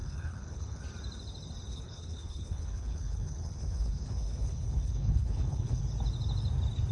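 Outdoor ambience: insects trilling in short high-pitched bursts over a steady high hum, with a low rumble that grows louder over the second half.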